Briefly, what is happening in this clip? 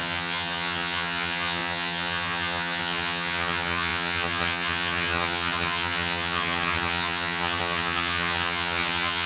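Steady rush of water running into a koi holding vat, over a low steady hum.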